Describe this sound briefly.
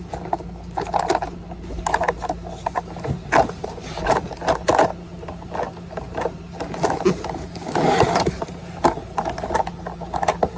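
Plastic toy garbage truck handled by hand: irregular clicks, knocks and scrapes from its grabber arm and plastic parts.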